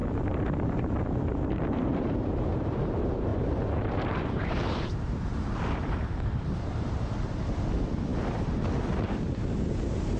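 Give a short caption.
Heavy wind buffeting a camera microphone held out of a moving car on a monopod.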